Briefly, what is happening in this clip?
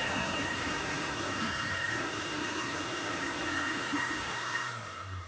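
xTool D1 Pro diode laser engraver tracing a low-power border test: the gantry's stepper motors whine in steady tones that slide up and down in pitch as the head speeds up and slows, over a steady fan hiss.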